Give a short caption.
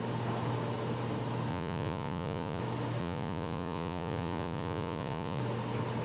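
Steady low machine hum with a strong, even drone and fainter steady tones above it, unchanging throughout.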